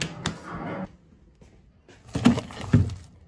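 Handling noise from a plate and plastic wrapper: a few sharp clicks and taps, about a second of quiet, then more knocking and rustling as the plate goes into a freezer.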